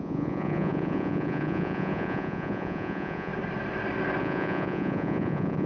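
Engines of a crawler bulldozer and a lorry at work on a demolition site, running as a steady drone that grows louder near the end.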